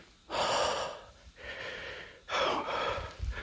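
A man breathing heavily close to the microphone: three long, hissing breaths, the first and last louder than the middle one.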